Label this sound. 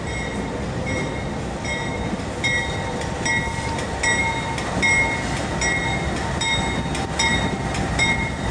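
diesel locomotive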